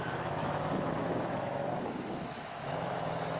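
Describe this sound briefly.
The 2014 Yamaha MT-07's parallel-twin engine runs through a Tiger full exhaust system with decat headers, a low exhaust note that rises and falls with the throttle in stop-and-go traffic.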